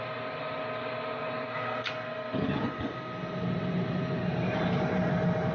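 Gas furnace going through its ignition sequence: its motors run with a steady hum, a sharp click comes about one and a half seconds in, and then the burners light and keep burning with a low rumbling rush.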